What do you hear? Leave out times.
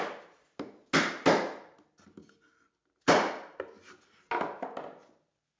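Wooden tote parts knocking together and against a wooden workbench as tabs are fitted into slots: clusters of sharp wooden knocks, several in quick succession.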